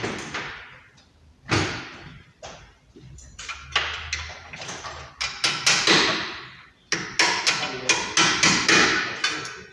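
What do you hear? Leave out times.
Metal clanks and knocks of tools and parts worked by hand under a car on a lift.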